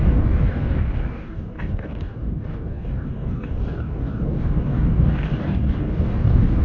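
Wind buffeting the microphone and tyre rumble from a bicycle freewheeling fast down a tarmac lane, with a short sharp knock about one and a half seconds in as it rolls over a strip across the road, and louder buffeting near the end.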